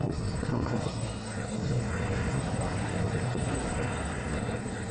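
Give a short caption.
A multirotor drone's motors and propellers whining in a steady buzz of several pitches.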